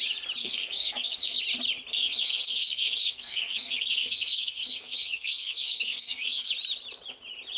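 A brood of baby broad-breasted white turkey poults peeping continuously, many high, short calls overlapping.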